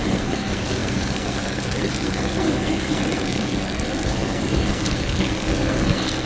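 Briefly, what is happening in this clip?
Gas torch flame hissing at a joint as an aluminium brazing rod is fed in, over a steady low machine hum that does not change.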